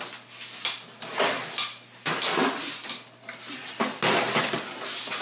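Handling noises: a series of knocks and clatters as things are moved about on a table, the loudest a little past four seconds in.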